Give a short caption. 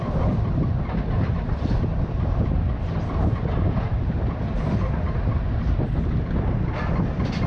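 LNER Class A4 steam locomotive 60009 running along the line at speed: a loud, steady rush of running noise with irregular clatter of the wheels on the track.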